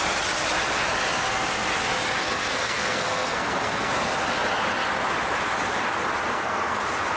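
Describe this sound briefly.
BNSF diesel-hauled freight train approaching and passing.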